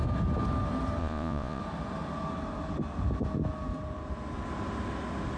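A locomotive passing through a station with a steady rumble and a faint steady whine. Its wheels knock sharply over rail joints a few times about two and a half seconds in.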